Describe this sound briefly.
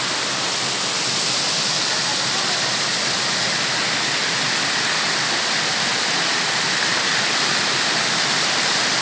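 White water rushing down a stepped rock cascade.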